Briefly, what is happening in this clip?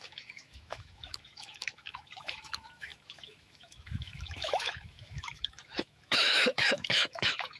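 Water splashing and dripping as a keep net with live fish in it is handled and lifted at the water's edge, with scattered small drips and knocks throughout.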